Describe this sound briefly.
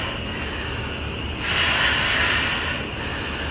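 A woman breathing hard through a set of kettlebell goblet squats.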